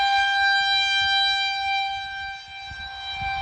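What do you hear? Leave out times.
Federal Signal 2001-130 rotating electromechanical outdoor warning siren sounding a steady single-tone alert for a tornado warning.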